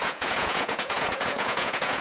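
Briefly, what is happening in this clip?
A long string of firecrackers going off, a rapid, unbroken rattle of sharp bangs.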